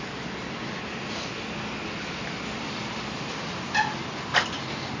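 Steady city street traffic noise from passing cars. About three and a half seconds in there are two short, sharp sounds, the first with a brief ringing tone.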